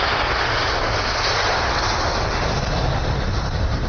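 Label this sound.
jet aircraft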